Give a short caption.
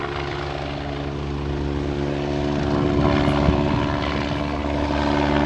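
Air ambulance helicopter flying overhead.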